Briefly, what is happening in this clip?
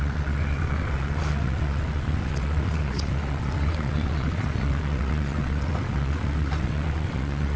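Steady low outdoor rumble with no clear events, only a few faint high chirps.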